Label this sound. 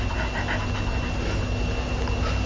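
dog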